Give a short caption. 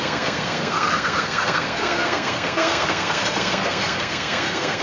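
Open gravel hopper cars of a long freight train rolling past with a steady rumble, wheels clacking now and then over rail joints.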